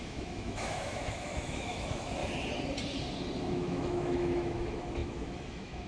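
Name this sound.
electric train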